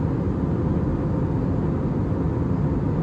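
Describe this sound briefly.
Airbus A320neo cabin noise in flight: a steady, even rush of engine and airflow noise heard from inside the passenger cabin, with a faint steady tone running through it.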